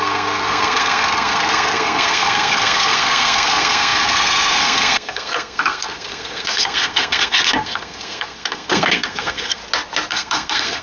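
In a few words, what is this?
electric drill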